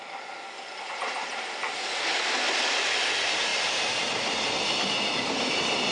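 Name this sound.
freight train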